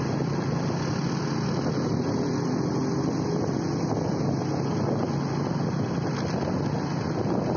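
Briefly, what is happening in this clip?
Steady wind noise on the microphone of a moving motorcycle, with an engine droning underneath.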